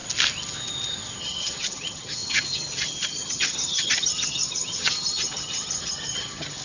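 Outdoor ambience of insects keeping up a steady high trill, with short high bird chirps scattered through it and a few faint clicks.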